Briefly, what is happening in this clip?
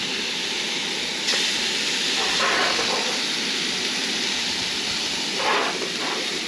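Salmon steaks sizzling in oil in skillets on a two-burner propane camp stove, a steady frying hiss. A few sharp clinks and short scrapes of a metal spatula against the pan come through as the fish is turned.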